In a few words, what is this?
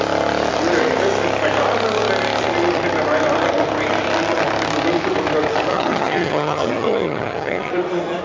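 drag motorcycle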